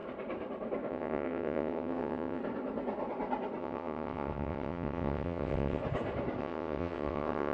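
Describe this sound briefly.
Steam locomotive working hard at the head of a passenger train, its exhaust and running growing steadily louder as it approaches.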